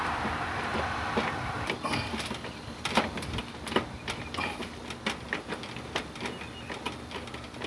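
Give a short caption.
Scattered, irregular faint clicks and ticks of a hand screwdriver turning the screws of a plastic camera mounting plate.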